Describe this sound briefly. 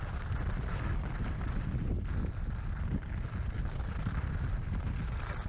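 Wind buffeting the microphone of a GoPro Hero 5 Session during a steady ski descent, a continuous rumbling rush, with the hiss of skis running over packed, groomed snow.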